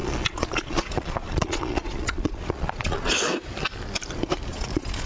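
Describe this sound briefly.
Shell of a large whole red prawn being cracked and peeled apart by hand close to the microphone: a dense run of crackles, snaps and scrapes.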